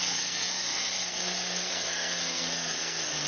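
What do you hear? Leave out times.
John Deere 8410 super farm pulling tractor's turbocharged diesel engine running hard under load as it pulls the sled, its pitch wavering and dipping with a loud high turbo hiss.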